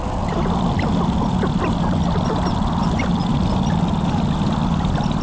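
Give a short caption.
Sharp-tailed grouse calling on a lek: quacking clucks and cackles, over short, high chirps of small birds.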